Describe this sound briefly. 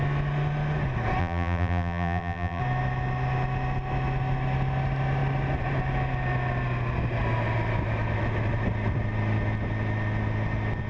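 Motorcycle engine running at cruising speed, heard up close from the riding bike.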